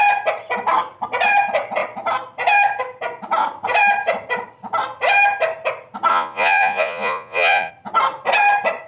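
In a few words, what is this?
chicken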